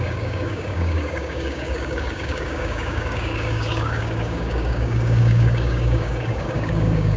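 Steady low hum, with faint scrapes and taps of a steel spoon scooping keema curry from a wok into a ceramic bowl.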